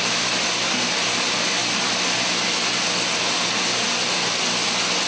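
Syringe production machine running: a steady mechanical whir and hiss over a low hum.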